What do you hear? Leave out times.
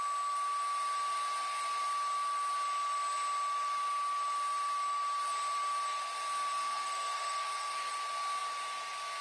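HVLP turbine paint-spray unit running steadily while its gun sprays liquid rubber dip: a constant high whine over a rush of air.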